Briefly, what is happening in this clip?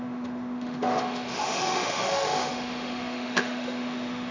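Hand work on a car's throttle body.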